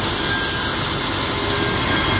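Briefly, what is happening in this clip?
Shoe finishing machine running steadily while the edge of a leather shoe's new sole is sanded against its small abrasive roller.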